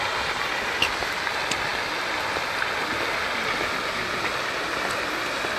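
Steady hiss of a jet fountain's spray falling onto the lake, heard from afar, with a few faint ticks.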